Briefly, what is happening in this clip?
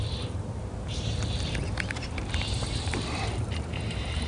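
Spinning reel being cranked in short bursts while a hooked largemouth bass is played in.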